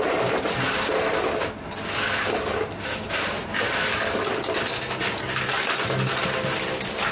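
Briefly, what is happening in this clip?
Quarters dropping into a coin pusher machine, with continual metallic clinking and clattering as coins land on and knock against the coins piled on its shelves.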